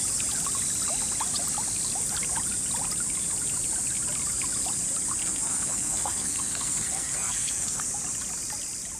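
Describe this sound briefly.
Shallow river flowing and rippling, a steady rush full of small splashes and trickles.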